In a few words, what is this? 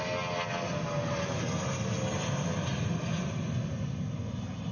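jet airliner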